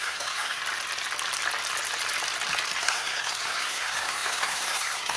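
Tempura-battered grouper fingers deep-frying in a pot of hot oil: a steady sizzle with dense fine crackling.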